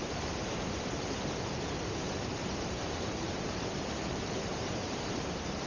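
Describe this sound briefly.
Waterfall plunging into a rock pool: a loud, steady rush of falling water that never changes.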